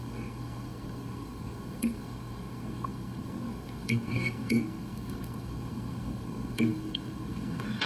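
A few light, sharp metal clicks and clinks, the loudest about four and a half seconds in, as a fly-tying tool touches the hook and vise during a whip finish of the thread at the fly's head.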